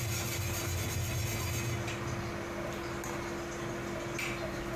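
Two light clicks of a metal spoon against a glass, about three seconds in and again near the end, over a low steady hum and some low handling rumble at the start.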